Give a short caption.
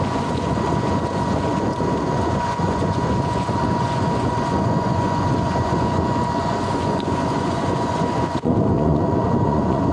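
Sur-Ron electric dirt bike under way.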